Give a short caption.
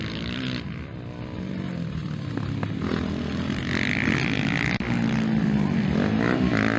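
Motocross dirt bike engines revving hard, their pitch rising and falling over and over as the throttle is opened and shut over jumps and through corners.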